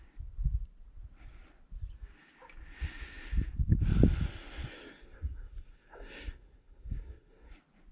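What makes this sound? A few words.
microphone buffeting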